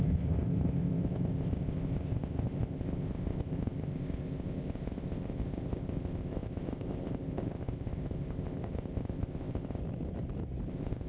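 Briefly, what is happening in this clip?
Indian motorcycle's V-twin engine running at road speed, with wind and road noise.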